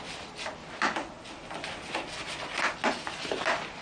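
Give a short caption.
Plastic parts of a Henry vacuum cleaner knocking and clattering against each other and the bathtub as they are handled and taken apart: scattered clicks and knocks.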